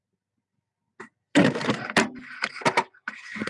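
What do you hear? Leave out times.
Handling noise from a webcam being set up.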